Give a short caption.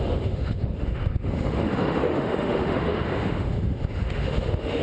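Wind rumbling over the microphone of a GoPro held low to the snow, mixed with the hiss and scrape of an alpine snowboard's edge carving through groomed snow.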